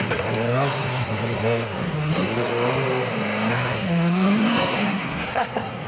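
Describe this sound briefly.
The 900 hp turbocharged engine of a Mitsubishi Lancer Evolution, heard from inside the cabin, pulling hard at full throttle with two quick upshifts.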